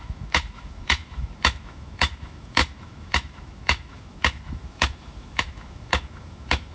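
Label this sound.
hatchet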